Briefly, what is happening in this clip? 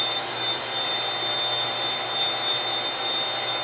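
Handheld hair dryer blowing steadily, with a steady high whine over the rush of air.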